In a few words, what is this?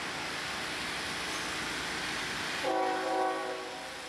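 train horn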